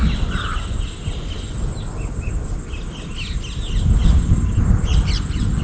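Small birds chirping in many short, high calls over a steady low rumble of outdoor background noise, with three short lower notes about half a second in.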